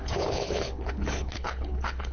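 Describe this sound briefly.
Close-miked eating of a large mouthful of enoki mushrooms in thick chili sauce.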